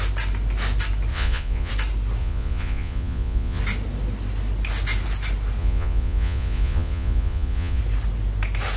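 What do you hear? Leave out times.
Plastic trigger spray bottle spritzing water onto long hair: short hissing sprays that come singly or in quick runs of two to four, at irregular intervals.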